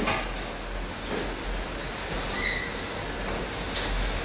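Car assembly-line machinery running: a steady mechanical rumble and low hum from conveyors and carriers, with a few short clanks and a brief high squeal about two and a half seconds in.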